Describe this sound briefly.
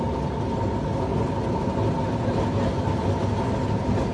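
Kolkata tram running on street track, heard from on board: a steady rumble of the wheels on the rails with a constant whine over it.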